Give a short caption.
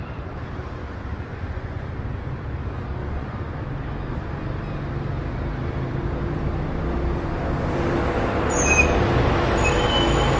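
City traffic: a steady low rumble of passing vehicles that slowly grows louder.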